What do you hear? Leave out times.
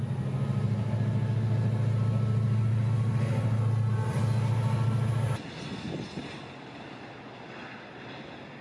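Diesel-hauled freight train approaching and passing.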